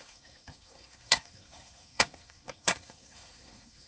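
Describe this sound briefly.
Machete chopping green bamboo.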